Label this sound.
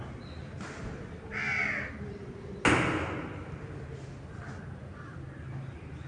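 crow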